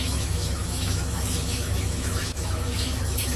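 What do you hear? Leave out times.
Shower running steadily, water spraying onto a person and the tiled walls of a small stall, with frequent brief louder splashes.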